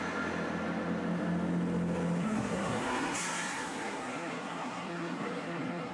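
Great Western Railway Class 165 diesel multiple unit pulling out of the platform, its underfloor diesel engines running under power with a steady hum. A rising whine and a brief hiss come about three and a half seconds in, and the sound eases slightly as the train draws away.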